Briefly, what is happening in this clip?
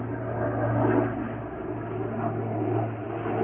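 Sikorsky S-76C helicopter flying over, a steady aircraft engine and rotor noise with a low hum underneath.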